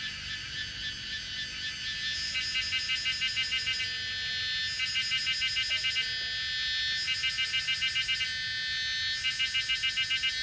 National Chi Nan University, Puli Township - In the woods
Cicadas cry, Bird sounds, Traffic Sound, In the woods, Frogs chirping
Zoom H2n MS+XY